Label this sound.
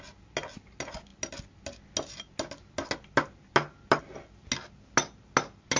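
utensil on bowl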